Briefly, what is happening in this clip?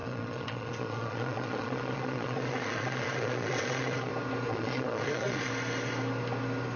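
Metal lathe running with a steady hum while a part is turned down in the chuck.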